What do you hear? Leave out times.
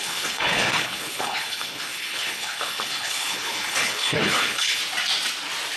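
Butter being spread around the inside of an aluminium cake pan to grease it, with irregular clinks and scrapes of a metal utensil against the pan.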